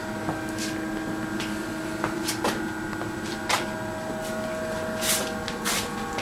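Steady electrical hum made of several tones, with a few soft scuffs and clicks scattered through it.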